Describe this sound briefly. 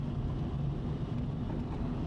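Steady low rumble of a car driving along a dirt field track, engine and road noise heard from inside the cabin.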